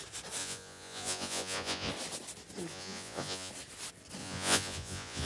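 Footsteps on a wooden floor, with scattered knocks and rustles from a handheld phone being carried.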